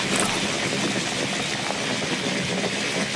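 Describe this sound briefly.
Sugar syrup boiling and bubbling in a saucepan while an apple on a wooden skewer is turned through it to coat it in candy.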